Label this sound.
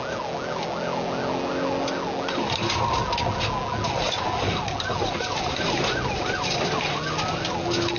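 police siren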